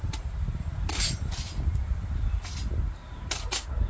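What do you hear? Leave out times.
Dry twigs snapping and clicking as they are handled and packed into a small metal twig-burning stove: a handful of sharp, separate snaps.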